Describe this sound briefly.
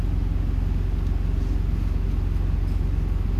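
A loud, steady low drone of running machinery fills the shop.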